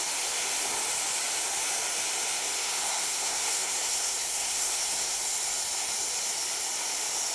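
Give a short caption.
Handheld plasma cutter cutting through quarter-inch steel plate.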